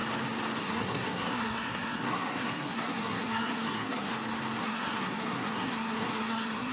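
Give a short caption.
Steady machine noise from a die-formed hard candy production line, its motors and cooling fans running with a constant low drone under an even whirr.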